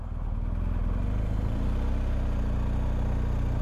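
Motorcycle engine running steadily under way, with road and wind noise; the engine note rises a little about one and a half seconds in as the bike picks up speed.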